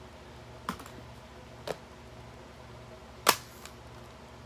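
Makeup palettes knocking as they are set down onto a stack of palettes: a few short knocks about a second apart, the loudest a little past the middle.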